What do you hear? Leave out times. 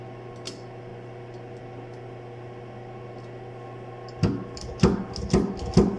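Keyway being cut in mild steel by a sharpened high-speed-steel bit on a boring bar, driven up and down by hand through a milling machine's quill.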